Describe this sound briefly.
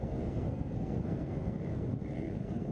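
Suzuki 250 dirt bike accelerating hard, its engine note climbing as it revs up, with a couple of brief dips where it shifts. Heavy wind roar on the helmet microphone runs under the engine throughout.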